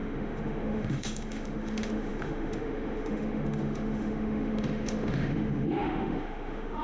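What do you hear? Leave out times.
Basketball dribbled and bouncing on a hardwood gym floor.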